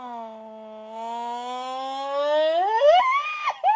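A woman's long drawn-out vocal "ooh", held low at first, then rising steeply about three seconds in into a high-pitched squeal that breaks off near the end.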